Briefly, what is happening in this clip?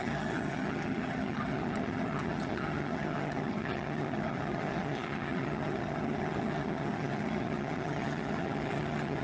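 A car rolling slowly through a ferry's enclosed steel vehicle deck.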